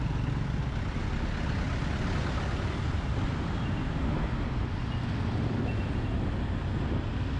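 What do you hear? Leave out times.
City street traffic heard from a moving bike: a steady mix of vehicle engines and road noise with a heavy low rumble.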